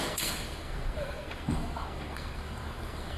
員林電影城, Yuanlin City - Walking in the mall
Walking in the mall, In the alley
Changhua County, Taiwan, 18 March